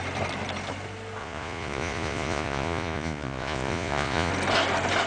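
Takeuchi compact track loader's diesel engine running steadily as the machine moves, with some clanking near the end.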